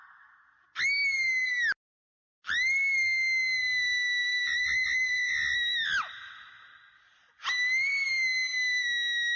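Shrill, drawn-out screams. A short one about half a second in cuts off abruptly. A long one from about two and a half seconds in wavers midway and drops in pitch as it ends, trailing off in a fading echo. Another begins near the end.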